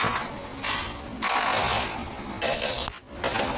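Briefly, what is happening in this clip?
Intermittent handling noises from work on the air-conditioner's blower fan: short scrapes and clinks.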